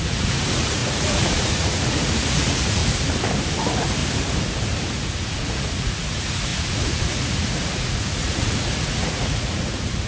Strong wind through reeds in this exposed surreal place, Woodbridge, UK - Strong wind through reeds in this exposed surreal place